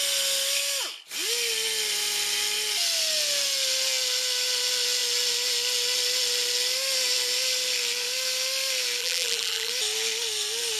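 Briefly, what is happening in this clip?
Die grinder with a pointed rotary burr grinding down a fresh weld on a steel kickstand.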